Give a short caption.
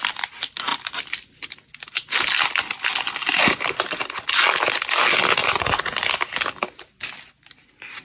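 Trading card pack wrapper being torn open and crinkled by hand.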